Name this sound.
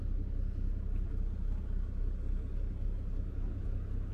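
engine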